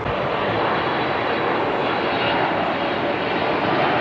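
Jet airliner flying low on its landing approach: a steady engine rumble with a faint whine, growing gradually louder as it comes nearer.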